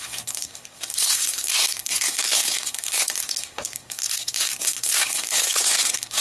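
Foil wrappers of Panini Mosaic Fast Break basketball card packs crinkling in irregular bursts as the packs are handled and torn open.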